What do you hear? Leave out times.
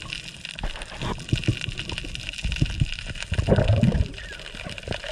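Water gurgling and rushing around a camera held underwater.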